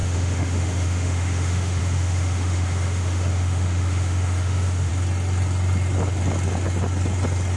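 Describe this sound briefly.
Long-tail boat's stern-mounted engine running steadily at cruising speed, a constant low drone over the rush of water past the hull.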